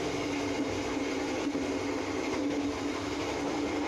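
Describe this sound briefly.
Passenger train carriage running at speed, its wheels rumbling on the rails with a loud rush of wind at an open window at the rear of the train.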